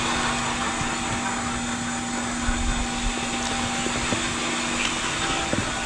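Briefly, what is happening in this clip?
A steady mechanical hum over an even hiss, with a few faint clicks and taps scattered through it.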